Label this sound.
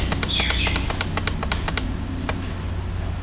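computer mouse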